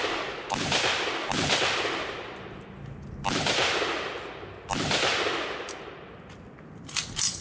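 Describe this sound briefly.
Gunshots on an outdoor range, each with a long echo.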